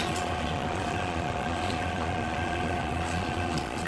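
Steady hum and hiss of running workshop machinery with a thin steady whine that fades out near the end, and a light metallic click just after the start.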